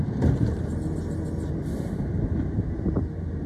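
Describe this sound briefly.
Mack front-load garbage truck's diesel engine running while its front arm lifts a wheeled trash cart over the cab and tips it into the hopper, with scattered knocks and clatter from the cart and the arm.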